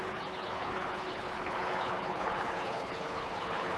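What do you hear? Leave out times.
Steady city traffic noise with a thin, steady hum running through it.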